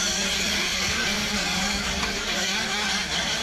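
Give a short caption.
Motocross dirt-bike engines revving on the track, their pitch rising and falling as the riders work the throttle.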